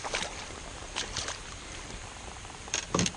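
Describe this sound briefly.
A canoe being paddled: irregular splashes of the paddle in the water and knocks against the hull, over a low steady rumble.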